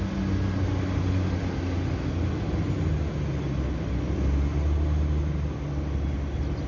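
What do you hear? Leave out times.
Sany concrete mixer truck's diesel engine running as the truck drives off, its engine note shifting lower and higher a few times along the way.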